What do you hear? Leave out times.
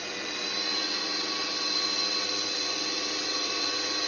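Magnetic base drill's electric motor running steadily while drilling holes through a steel plate, its whine wavering slightly in pitch.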